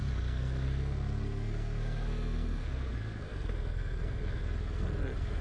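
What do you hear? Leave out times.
BMW R1200GS Adventure's flat-twin engine running under way, the revs rising and falling.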